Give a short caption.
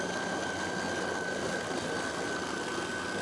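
Electric racing hydroplane with Cedric Lynch's electric motors pulling away at speed, with a steady high whine from the electric drive over the rushing of propeller spray and water.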